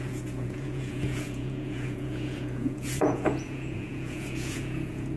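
A sharp knock on the kitchen worktable about two and a half seconds in, with a lighter knock just after, over a steady low hum.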